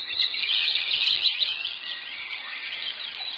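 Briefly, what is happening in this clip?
Many small birds chirping at once, a dense chorus of short high calls that carries on throughout.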